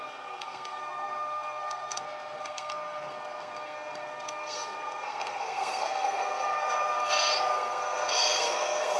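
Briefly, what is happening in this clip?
Sound decoder in a model ÖBB Taurus electric locomotive playing the Taurus traction sound as the train pulls away.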